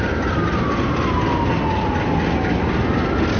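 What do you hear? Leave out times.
Diesel locomotives pulling a freight train past close by, engines working, with wheels clattering on the rails.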